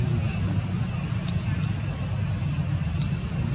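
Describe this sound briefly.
Insects chirring in a steady, pulsing drone over a steady low rumble.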